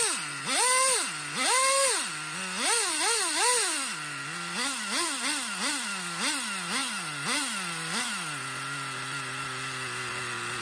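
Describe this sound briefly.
Small nitro glow engine of a 1/10-scale CEN RC car running on a stand: it idles.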